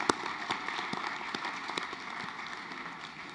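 Audience applauding, with one pair of hands clapping louder about twice a second over the crowd's clapping; the applause slowly fades toward the end.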